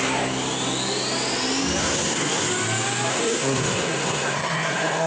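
The spindle of a Knuth X.mill T700 CNC vertical machining centre spinning up: a whine that rises steadily in pitch. Under it are lower steady machine hums that change in steps about one and a half and three and a half seconds in.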